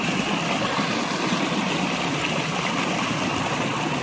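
Water rushing and splashing as a steady flow, pouring through a fine-mesh fishing net held against the current.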